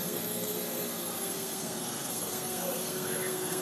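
Chrysler Turbine Car's gas turbine engine running steadily as the car rolls slowly at low throttle, not revved, with a thin high whine over a steady rush.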